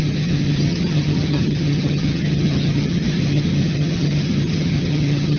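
Steady cabin noise of a jet airliner in flight: engine and rushing-air noise heard from inside the passenger cabin.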